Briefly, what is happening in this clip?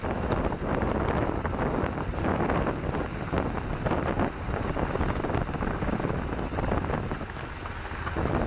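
Wind buffeting the microphone over the running noise of a moving train, with scattered knocks throughout.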